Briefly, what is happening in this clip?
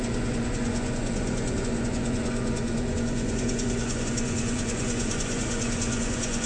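John Deere combine running steadily while harvesting soybeans, heard from inside the cab as a constant drone with a strong steady hum.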